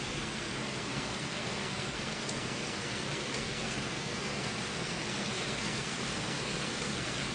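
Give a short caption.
Steady rolling noise of model trains running on the layout's track.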